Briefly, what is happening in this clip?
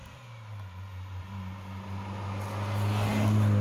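Fiat Panda 100HP's 1.4-litre four-cylinder petrol engine running through a Ragazzon aftermarket exhaust under load.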